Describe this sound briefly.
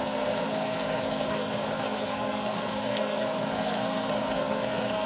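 Small 12-volt electric water pump running steadily at low power with a steady hum, its cone spray nozzle hissing a cone of water into the scrubber container.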